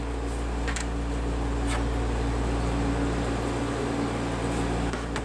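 Steady room hum with a low buzz, like a fan running, and a few faint clicks of small phone parts being handled, about a half, one and a half and five seconds in.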